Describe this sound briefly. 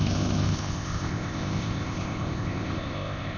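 A mini bike's Predator 212cc single-cylinder four-stroke engine running.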